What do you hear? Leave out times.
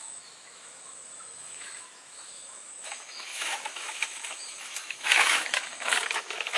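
Thin bamboo sticks clattering and knocking together as a bundle is handled.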